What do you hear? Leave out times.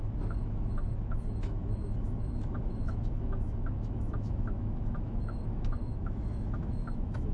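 Scania truck cab interior at road speed: steady diesel engine and tyre drone.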